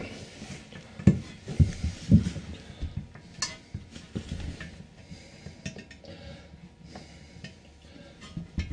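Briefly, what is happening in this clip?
Porcelain toilet bowl being set down and shifted on a tile floor: irregular scrapes, clinks and knocks as it is worked into place over the flange bolts.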